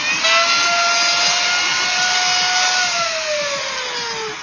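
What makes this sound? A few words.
router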